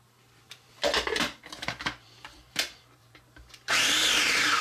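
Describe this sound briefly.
Small electric food processor pulsing tomato and jalapeno salsa in two short bursts.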